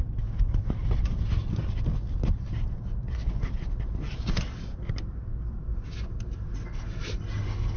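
Steady low rumble with scattered light clicks and rubbing: handling noise on a handheld microphone.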